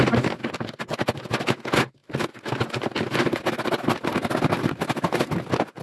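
Brown paper and cardboard packaging crinkling and tearing as a parcel is cut and pulled open by hand: dense, irregular crackling, with one louder burst about one and a half seconds in.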